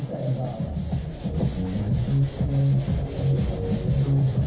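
Wet-and-dry sandpaper rubbed by hand over a painted metal van panel, quick even back-and-forth strokes at about five a second: flatting the old paint back before touch-up painting.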